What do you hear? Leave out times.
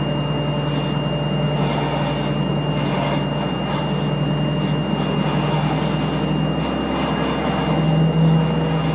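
Pushback tug running under load while pushing an airliner back by its nose gear.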